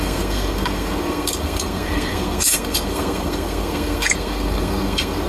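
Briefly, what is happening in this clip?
Chewing food.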